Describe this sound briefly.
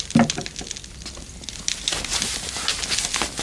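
Soft scattered footsteps and clothing rustle as people move about a room.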